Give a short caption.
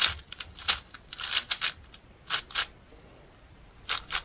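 Plastic layers of a 6x6 speed cube being turned, short sharp clicks coming in quick bursts of a few turns with brief pauses between.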